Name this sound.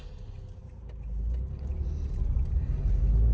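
car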